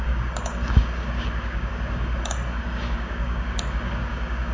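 Sparse clicks of a computer mouse and keyboard, about five sharp clicks spaced a second or so apart with one duller thump, over a steady low hum.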